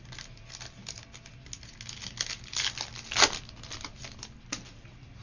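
Foil wrapper of a Panini Flux basketball card pack crinkling and tearing as it is ripped open. It is a run of sharp crackles that grows busier partway through, with the loudest crackle a little past halfway.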